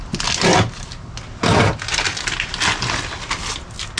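Plastic packaging crinkling and tearing as a new chainsaw chain is unwrapped, with two loud rips, about a second apart, in the first two seconds.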